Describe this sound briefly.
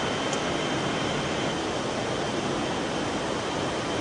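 Biesse Stream edgebanding machine running: a steady hiss of air and motor noise.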